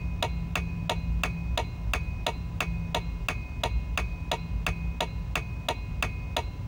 Sound effects > Vehicles
Jeep Wrangler Turn Signal
Turn signal/blinker on a Jeep Wrangler Sahara.
auto, turn-signal, Jeep, car, blinker, automobile